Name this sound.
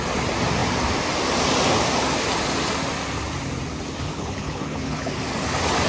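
ocean waves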